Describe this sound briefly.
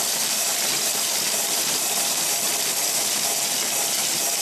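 Paces Races horse-racing slot machine running a race: its motor-driven race mechanism makes a loud, steady mechanical whirring clatter as the toy horses are driven down the track.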